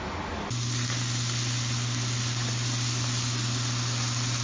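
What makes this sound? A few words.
frying pan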